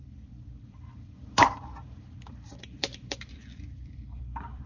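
Spring-loaded desoldering pump (solder sucker) firing with one sharp snap about one and a half seconds in, sucking molten solder off a transistor's legs on a circuit board, followed by two lighter clicks a moment later.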